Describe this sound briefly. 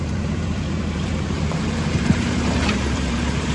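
Wheel loader's diesel engine running steadily as it pushes rock and dirt.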